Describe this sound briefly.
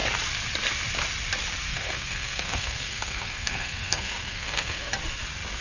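Chopped frog pieces sizzling in hot garlic oil in a metal wok, stirred with chopsticks that click and scrape against the pan.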